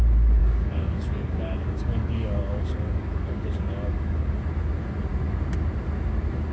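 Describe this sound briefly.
Steady road and tyre noise inside the cabin of an Infiniti Q50 Red Sport driving on a snow-covered highway.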